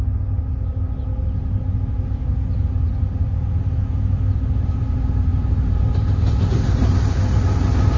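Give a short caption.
Diesel locomotives of an approaching freight train, a GE ET44AC leading a GE AC4400CW, with a low engine roar that grows steadily louder as they come closer.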